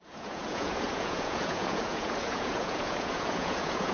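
Water of a rocky creek running over a small cascade: a steady rush that fades in within the first half-second.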